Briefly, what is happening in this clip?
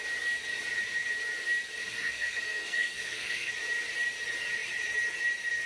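EFCO TD-2.02 portable lathe running and single-point machining a flange: a steady high whine with a hiss that holds at one pitch throughout.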